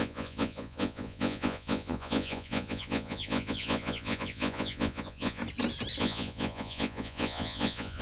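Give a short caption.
Manual knapsack sprayer being pumped while spraying a calf.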